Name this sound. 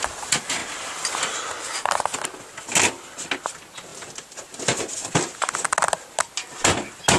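scaffold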